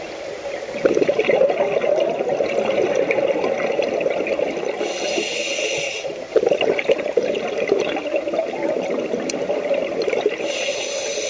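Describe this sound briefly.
Scuba diver breathing through a regulator underwater: a short hiss on each inhale.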